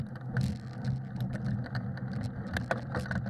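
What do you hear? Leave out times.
Bicycle riding along a packed snow trail: a steady low drone with frequent clicks and rattles throughout.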